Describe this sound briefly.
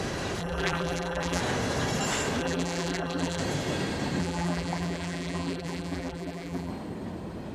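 A string of BNSF covered grain hopper cars rolling past on the rails at the tail of a freight train, with a thin, steady high-pitched wheel squeal over the rumble.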